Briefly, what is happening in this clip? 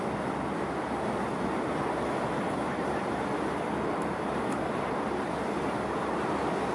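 Boat engine running at a steady drone with rushing water, a fast low throb underneath.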